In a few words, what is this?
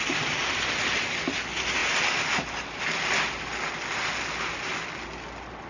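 plastic bag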